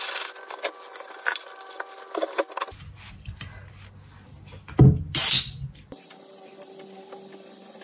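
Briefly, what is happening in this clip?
Paper rustling and crinkling as a takeaway paper bag and food cartons are unpacked, with light knocks and clicks of items set on a desk.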